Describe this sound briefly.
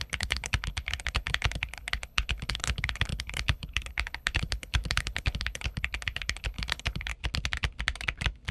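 Continuous typing on a 60% mechanical keyboard: Moondrop Tessence switches on an aluminium plate and DZ60RGB PCB in a 3D-printed PETG case, under MT3 keycaps, with stabilizers the builder says still need tuning.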